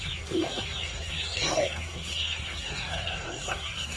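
Chickens clucking: two short, lower calls, about half a second in and near one and a half seconds in, the second the louder, over continual high chirping from birds.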